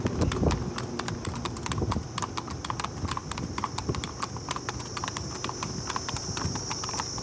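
Hooves of two Marwari horses clip-clopping on asphalt at a brisk gait: rapid, even hoofbeats with a steady high-pitched hiss underneath.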